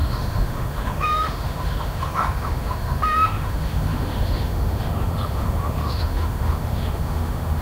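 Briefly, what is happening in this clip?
Chickens clucking faintly.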